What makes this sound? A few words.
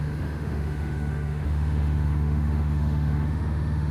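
bulldozer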